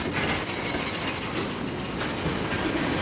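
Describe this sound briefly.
Train cars rolling past on the rails.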